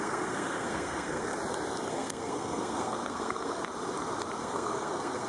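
Steady rush of floodwater: a river in flood running high and fast.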